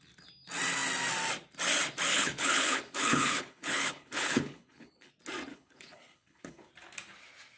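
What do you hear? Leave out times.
Red Mondial 12 V cordless drill-driver driving a screw into a wooden joint, run in a string of short stop-start bursts.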